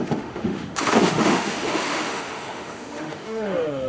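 Water splashing in a swimming pool, loudest about a second in and fading into sloshing, as a person gets into the water. A voice is heard near the end.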